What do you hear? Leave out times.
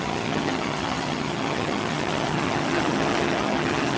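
Steady rushing hiss of water from small waves washing along the shore, swelling slightly now and then.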